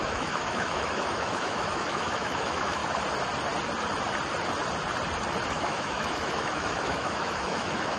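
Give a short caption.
A shallow, rocky stream running fast over and between boulders, breaking into white water: a steady, even rush of water.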